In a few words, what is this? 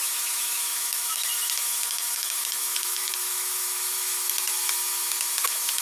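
mallet and chisel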